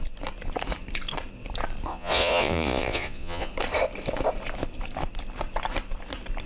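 Close-up crunching and chewing of pomegranate arils: many sharp, quick crunches, with a longer, denser crunch about two and a half seconds in.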